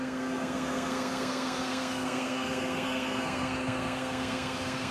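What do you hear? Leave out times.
Vacuum running steadily, with a constant hum, as it sucks up bald-faced hornets at the nest entrance.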